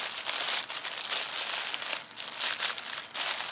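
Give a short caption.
Plastic packaging crinkling and rustling as items are unwrapped and handled.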